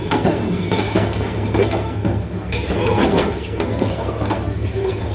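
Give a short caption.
Metal ladle stirring a watery khichuri in a stainless steel pot.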